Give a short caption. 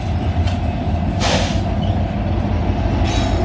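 Covered hopper cars of a freight train rolling past with a steady wheel-on-rail rumble and clacking.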